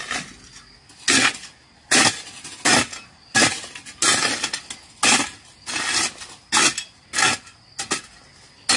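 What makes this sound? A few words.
knocking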